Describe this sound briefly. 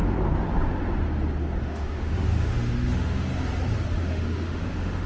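Road traffic: several cars driving past on a narrow street, their engine and tyre noise swelling and fading as each goes by, over a steady low rumble.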